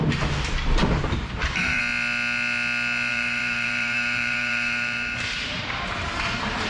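Ice rink horn sounding one steady tone for about three and a half seconds, starting about two seconds in. Before it, a couple of loud knocks as play crowds around the net.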